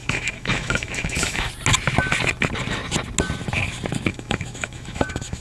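Irregular sharp clicks and taps of something being handled at a desk, with a few short high beeps among them, over a steady low hum.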